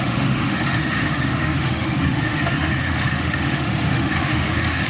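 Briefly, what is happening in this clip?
Portable concrete mixer's engine running steadily, with shovels scraping wet concrete into buckets.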